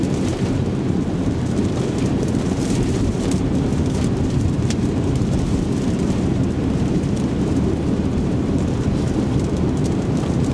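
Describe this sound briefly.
Cabin sound of a BMW M340i Touring's 3.0-litre inline-six driving at moderate city speed on a wet road: a steady low engine drone under a hiss of tyres on wet tarmac. The low note shifts a couple of times as the car gathers speed.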